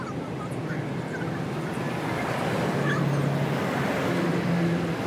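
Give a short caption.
Street ambience.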